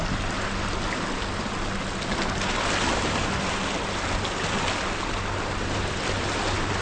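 Sea waves washing against a rocky shore, a steady rushing that swells a little midway.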